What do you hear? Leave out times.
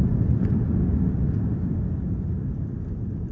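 Airliner landing roll heard from inside the cabin.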